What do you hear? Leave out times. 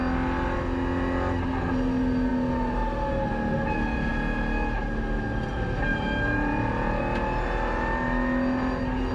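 Holden VY Commodore's LS1 V8 engine heard from inside the cabin at racing pace on track, its pitch climbing and falling again and again through the revs.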